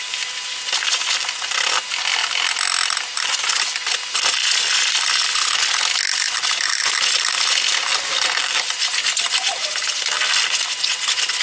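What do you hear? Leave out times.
Paintbrush bristles scrubbing oil paint across a stretched canvas.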